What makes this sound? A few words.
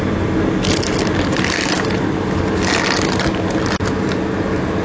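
plastic wrap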